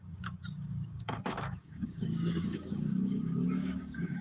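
Several sharp metallic clicks in the first second and a half as pliers strip and cut a sensor wire for splicing, the loudest about one and a half seconds in. From about two seconds in, a vehicle engine hums low in the background.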